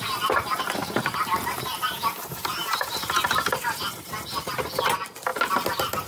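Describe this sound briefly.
Hand-held 2000-grit wet sandpaper rubbed back and forth over the wet plastic lens of a Code 3 XS8000 lightbar, with Windex as the lubricant. It gives an irregular scratchy rubbing with short squeaks.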